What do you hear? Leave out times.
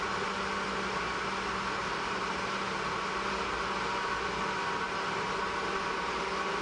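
Countertop blender crushing frozen strawberries and blueberries with yogurt and milk into a smoothie. It gives a short pulse.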